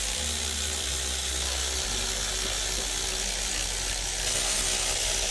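Sealey power ratchet's motor whirring steadily as it spins out valve cover bolts, getting a little louder and higher about four and a half seconds in.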